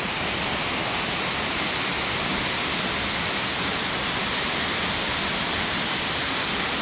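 Steady rush of a waterfall: the first tier of Shinogo Falls, white water pouring down a rock face into a pool.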